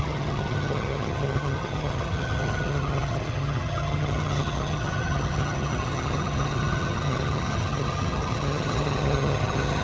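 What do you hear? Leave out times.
Kubota tractor's diesel engine running steadily under load as it pulls a rotary tiller through wet paddy mud, with a wavering whine above the engine note.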